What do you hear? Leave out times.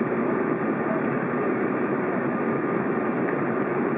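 Steady cabin noise of an Airbus A330 in cruise or descent, heard over the wing: engine and airflow rushing.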